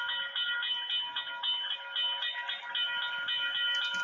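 Model railroad grade-crossing bell, played by the crossing's sound module, ringing steadily at about four strikes a second while the crossing is triggered by an approaching train. Near the end, rapid clicking from the passing model train joins in.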